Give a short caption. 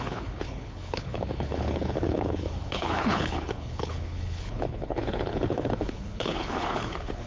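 Aggressive inline skate wheels rolling over rough concrete, with a few sharp clacks as the skates strike the ground.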